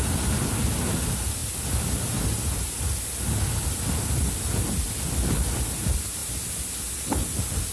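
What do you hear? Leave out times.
Wind buffeting the microphone: a loud, unsteady low rumble with no clear pitch.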